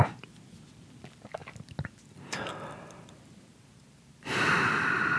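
A man's close-miked voice in a whispered ASMR roleplay: a short wordless vocal murmur at the start, a few faint clicks, then a long breathy exhale with a faint pitch starting about four seconds in.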